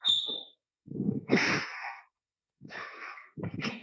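Squash shoes squeaking on a hardwood court floor, with footsteps and hard breathing from a player moving through a shadow-swing drill. The sounds come in short separate bursts, with a brief high squeak near the start.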